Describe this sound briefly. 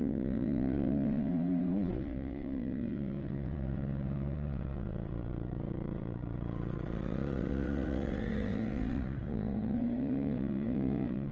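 Dirt bike engine under way, heard close up from on board, its pitch rising as the throttle is opened and dropping back as it shifts or eases off, over and over.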